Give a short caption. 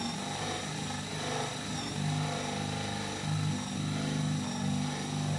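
Power drill boring a large bit through OSB: the motor runs steadily with a high whine over the grinding of the cut.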